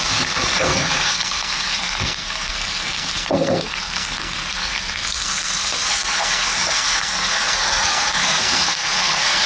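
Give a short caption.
Curry frying and sizzling in a pan, with a spatula scraping and stirring now and then.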